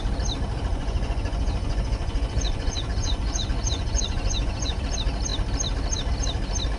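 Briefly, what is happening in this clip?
Tractor's diesel engine running steadily under load, driving a belt-pulley irrigation water pump.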